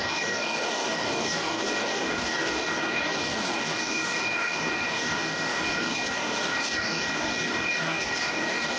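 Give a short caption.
Union Pacific freight train of auto-rack cars and boxcars rolling steadily past at a grade crossing: a continuous rolling rumble with occasional clicks. Three steady high-pitched tones sound over it throughout.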